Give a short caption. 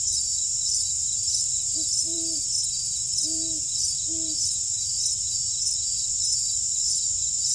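Night chorus of crickets chirping densely and steadily with a regular pulse, over a low rumble.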